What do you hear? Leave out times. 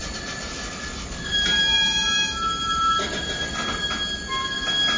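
Freight train boxcars rolling past with a steady rumble of steel wheels on rail.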